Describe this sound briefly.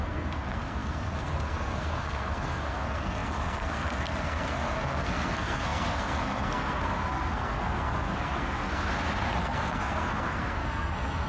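Road traffic on a busy city street.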